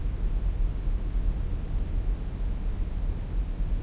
The sound of an empty room. Recorded with zoom h6n stereo
room, indoors, empty, room-noise, small-room, simple, silence